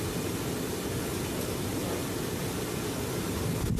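Steady, even hiss with no distinct event in it: the background noise of the room and recording between spoken answers.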